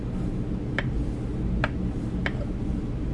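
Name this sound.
clay handling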